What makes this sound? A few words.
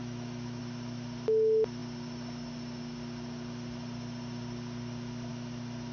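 beep tone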